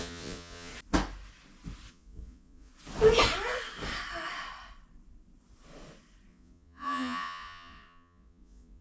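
A woman flops backwards onto a bed: a soft thud and rustle of bedding with a loud gasping exclamation. About four seconds later comes a single sigh with a falling pitch.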